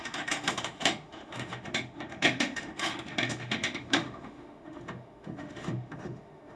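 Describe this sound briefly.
Bathtub overflow cover plate and trip lever being handled and fitted to the tub wall.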